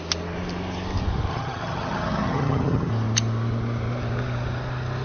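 A motor vehicle's engine running on the road, a steady low hum that rises in pitch about one and a half to two and a half seconds in and then holds. A few sharp clicks sound over it.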